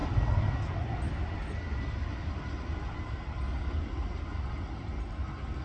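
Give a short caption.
Tper Alstom Coradia Stream "Pop" electric regional train pulling out of the station and moving away, its steady running rumble slowly fading.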